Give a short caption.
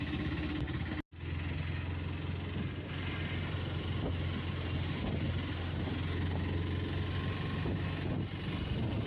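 Small engine of an auto-rickshaw running steadily with body rattle and road noise, heard from inside the open cab as it drives through traffic.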